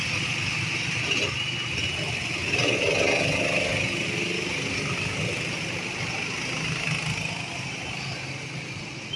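Go-kart engines running close by. One kart accelerates past about three seconds in, rising in pitch.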